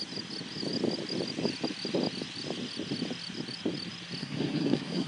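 An insect stridulating: a steady train of short high chirps, about four to five a second. Under it runs irregular low rustling, loudest at the very start.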